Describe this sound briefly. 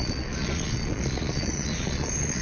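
Passenger train running, heard from on board through an open window: a steady rumble of wheels on the rails, with high-pitched wheel squeals that come and go.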